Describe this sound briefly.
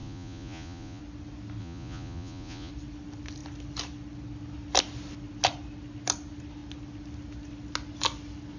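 Homemade white slime being poked and squeezed by hand, giving sharp popping clicks at irregular intervals as trapped air is pressed out.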